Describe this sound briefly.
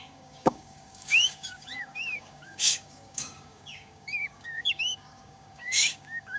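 Bornean white-rumped shama (murai batu) singing in bursts of varied whistled notes, rising and falling glides and sharp clicks, with a few short pauses between phrases.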